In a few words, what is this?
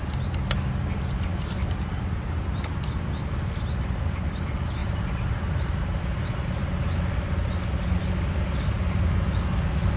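insects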